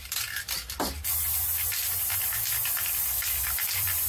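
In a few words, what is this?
spray paint can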